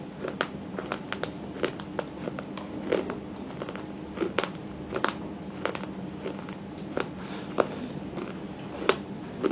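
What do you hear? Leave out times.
Dry baked clay being bitten and crunched close to the microphone: irregular sharp cracks and crunches.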